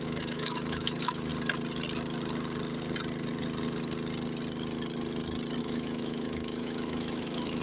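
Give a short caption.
Honda HS80 tracked snowblower's single-cylinder engine running steadily under load as it drives through deep snow.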